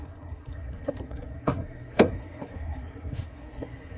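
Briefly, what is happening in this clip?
Ford Mustang GT driver's door being unlatched and swung open.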